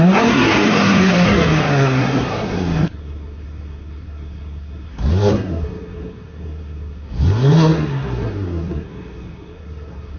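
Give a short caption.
BMW G80 M3 Competition's twin-turbo inline-six revved while standing.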